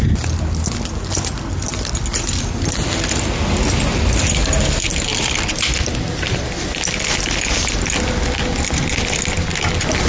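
Light metallic jingling and clicking from small metal items carried by a person walking, busiest in the second half. There is a brief low wind rumble on the microphone at the very start.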